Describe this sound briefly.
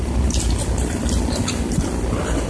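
A person chewing mouthfuls of rice and noodle soup, with scattered sharp clicks of a metal spoon against a ceramic bowl and plate.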